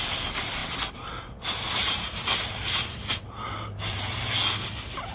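Breathy exhales sighed over a tongue stuck out between the lips: the airflow across the tongue tip practised for a loud fingerless whistle. Three long breaths with short pauses, and a fourth, louder one starting near the end.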